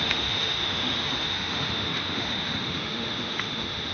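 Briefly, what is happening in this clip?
Insects chirring in a steady, high-pitched drone, over faint outdoor background noise.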